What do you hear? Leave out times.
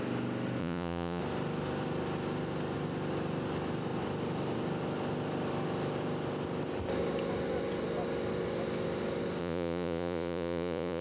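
Steady mechanical hum of heavy machinery as the Soyuz-FG rocket is raised upright on its transporter-erector at the pad. The hum carries several steady tones whose pitch shifts abruptly a few times.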